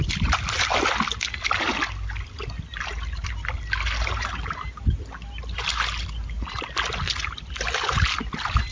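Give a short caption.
Hands splashing and sloshing in shallow muddy water: many short, irregular small splashes as the water and mud are worked through by hand.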